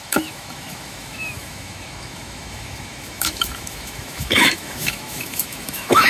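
Four sharp knocks and cracks, a second or more apart, of a blade splitting knotty wood into kindling for a campfire, over a steady rushing background.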